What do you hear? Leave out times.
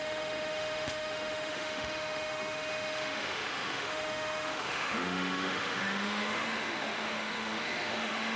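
Shark Navigator upright vacuum cleaner running steadily on carpet.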